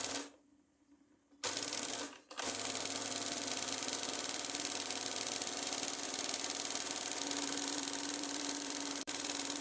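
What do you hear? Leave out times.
Industrial embroidery machine stitching gold cord onto fabric. It runs in two short bursts.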